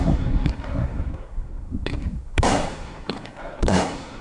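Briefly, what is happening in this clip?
Small consumer firework cake (a mini launcher of up to ten shots) firing in sequence.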